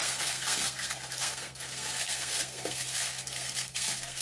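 Plastic shower cap crinkling and rustling under the hands as a net cap is pulled on over it and adjusted, loudest at the start.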